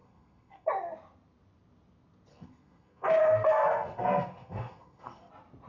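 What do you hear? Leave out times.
Golden retriever barking protectively in repeated bursts of several barks each.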